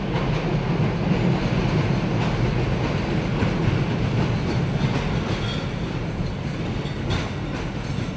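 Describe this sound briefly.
Budd Company 2600-series CTA rapid-transit train pulling into a station.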